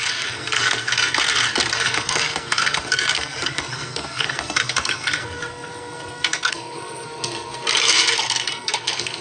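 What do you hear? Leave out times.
LEGO Technic Great Ball Contraption cement-mixer module running: plastic balls rattle and clatter through the turning mixer barrel and drop out, in several bursts, over a steady whir of the plastic gear drive.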